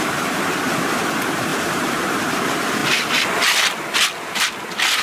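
Stream water rushing steadily over rocks. From about two and a half seconds in, a quick run of short rattling clatters: snail shells knocking together in a woven basket.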